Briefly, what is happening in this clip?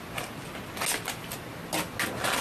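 Plastic bag and packaging crinkling and rustling in the hands in irregular bursts as items are handled and unwrapped.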